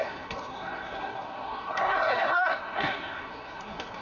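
Footballers shouting on the pitch, loudest for about a second just past the middle, with sharp thuds of the ball being kicked about half a second in and again around three seconds.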